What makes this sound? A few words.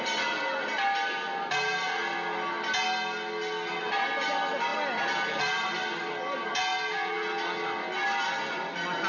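church bell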